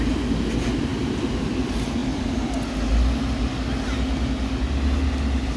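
Steady low mechanical hum over a deep rumble, swelling slightly about two and a half seconds in and again around four and a half seconds in.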